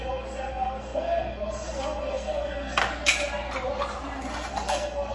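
A faint, indistinct voice with a couple of light clicks a little past the middle, over kitchen room tone.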